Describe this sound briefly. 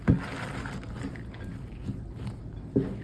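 A silicone spatula stirring chopped nuts into melted chocolate in a glass bowl: faint scraping and stirring.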